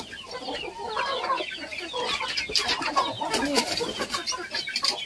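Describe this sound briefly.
A flock of kampung chickens clucking and calling continuously, many birds at once, with a few sharp knocks mixed in.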